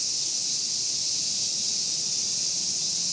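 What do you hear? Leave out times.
Cicadas in full summer chorus, a loud, unbroken high-pitched ringing hiss that holds steady without pause.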